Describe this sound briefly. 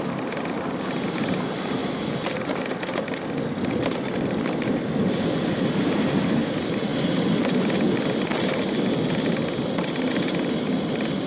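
Bicycle riding along a city street: steady tyre and road rumble, broken by frequent sharp clicks and rattles over bumps.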